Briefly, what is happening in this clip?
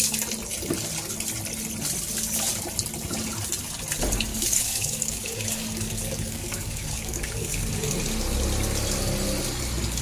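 Water running from a garden hose into a plastic tub of wash water.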